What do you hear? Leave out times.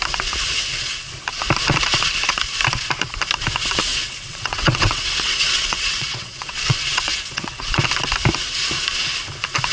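Skis scraping and hissing on snow as the skier links turns down a steep slope.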